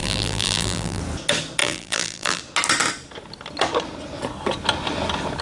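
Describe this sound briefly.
Metal parts of a vintage chainsaw chain grinder clinking, knocking and scraping as they are taken apart by hand on a steel table, with irregular sharp clicks and taps.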